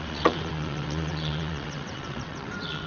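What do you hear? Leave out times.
Outdoor ambience.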